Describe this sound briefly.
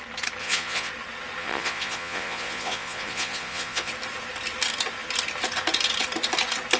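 Household handling sounds: sharp clicks, knocks and clatters of hard objects being picked up and set down.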